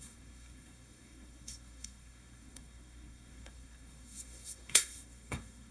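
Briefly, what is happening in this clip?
Paintbrush strokes brushing and scratching lightly across the painting surface in quick, uneven runs.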